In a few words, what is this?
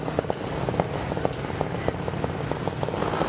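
truck engine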